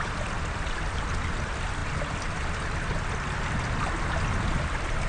Ambient recording from creek in Laumeier Sculpture Park.